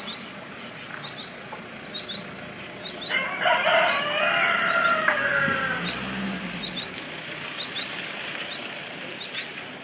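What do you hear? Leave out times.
A rooster crowing.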